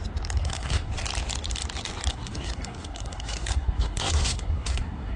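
Thin clear plastic bag crinkling in a run of short crackles as a spare sunglasses lens is handled and unwrapped from it.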